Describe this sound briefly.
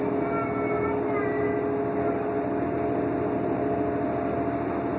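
Cummins ISL inline-six diesel and Allison B400R automatic transmission of a 2005 New Flyer D40LF transit bus running steadily at cruising speed, heard from inside the passenger cabin: a steady drone with a few held humming tones.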